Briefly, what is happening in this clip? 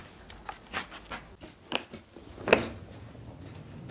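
Rustling of a duvet and pillows as a bed is made.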